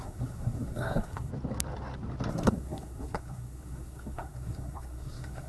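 Scattered wooden knocks and clicks from a small folding wooden rowing dinghy and its oars working in the rowlocks, with one sharp tick about one and a half seconds in, over a steady low hum.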